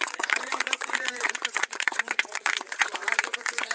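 A group of people clapping hands in quick, overlapping claps, with a person's voice going on underneath.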